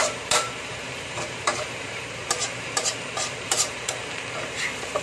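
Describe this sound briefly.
Vegetable filling sizzling in a wok while it is stir-fried with a wooden spatula and a metal spoon.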